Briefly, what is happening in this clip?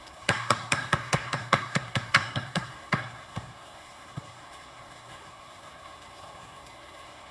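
Chopped vegetables sizzling steadily in a pot on a hotplate.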